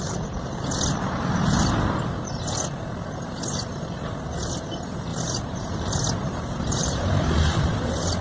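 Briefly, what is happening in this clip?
Background rumble, like distant traffic, that swells and fades.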